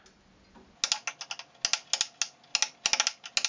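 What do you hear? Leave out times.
Carving gouge driven into a block of wood in quick repeated strokes.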